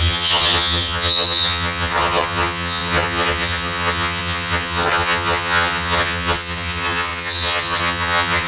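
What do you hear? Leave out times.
Lake-shore ambience, a low steady rush, with a few sharp clicks as a carabiner and cord are handled.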